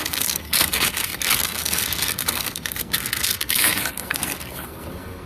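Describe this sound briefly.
Paper mailer and clear plastic bag crinkling and rustling in the hands as a package is unwrapped, in many short irregular crackles.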